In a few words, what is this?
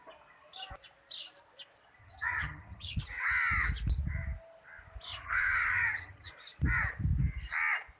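crow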